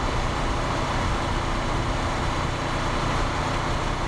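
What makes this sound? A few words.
motorcycle engine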